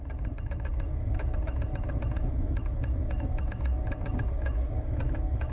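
John Deere 7710 tractor's six-cylinder diesel engine running as it drives along the road, a steady low rumble that grows louder over the first second. A rapid, uneven ticking runs over it.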